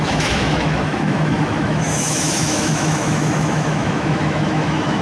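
Milan Metro M1 Meneghino train moving off from an underground platform, its running noise and low hum steady. A high hiss rises about two seconds in and fades a second or so later.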